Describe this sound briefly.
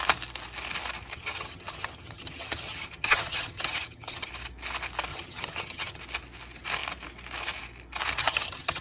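Dry, crisp rice cereal flakes rustling and crackling as a candy stick is stirred and dragged through a heap of them, coming in uneven surges with scattered sharper crunchy clicks.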